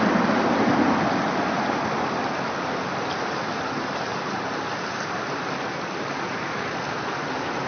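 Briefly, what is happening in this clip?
Shallow creek water running over rocky riffles.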